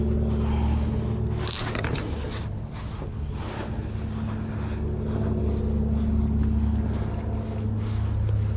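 Baitcasting reel cranked steadily on a spoon retrieve: a low mechanical whirring hum that swells and eases, with one sharp click about one and a half seconds in.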